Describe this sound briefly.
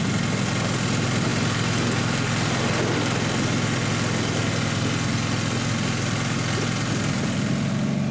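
A small sailing boat's outboard motor running steadily under way, its hum shifting slightly in pitch a couple of times.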